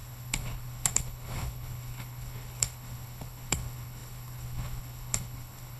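Computer mouse clicking: about seven sharp single clicks at irregular intervals, two of them in quick succession about a second in, over a steady low hum.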